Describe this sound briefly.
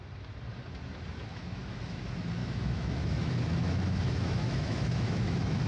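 Car driving through a flooded street in a heavy downpour, heard from inside the cabin.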